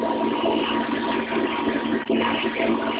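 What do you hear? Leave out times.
Fire apparatus running, a steady engine hum under a continuous rushing noise.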